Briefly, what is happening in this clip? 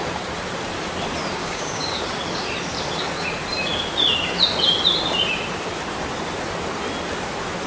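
Steady rush of falling water, with a songbird chirping in three spells of quick high notes.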